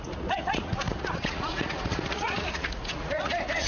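Pitch-side sound of an amateur football match on artificial turf: players' distant shouts and calls over a scatter of sharp knocks and taps.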